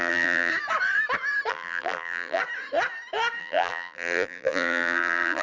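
Loud laughter: a long drawn-out 'haaa', then a quick run of falling 'ha-ha-ha' about three a second, ending in another long held laugh near the end.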